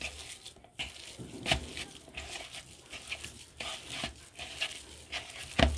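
A bare hand mixing and squeezing mashed boiled potato with spices and chopped herbs in a bowl: soft, irregular squishing and rustling, with a few light knocks against the bowl. The loudest knock comes about five and a half seconds in.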